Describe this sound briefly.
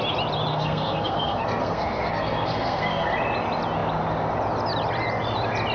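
Forest ambience: songbirds singing and calling with many short chirps and trills over a steady background hiss.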